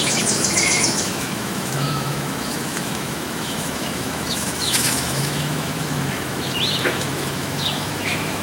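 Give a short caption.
Small birds chirping and calling on and off outdoors.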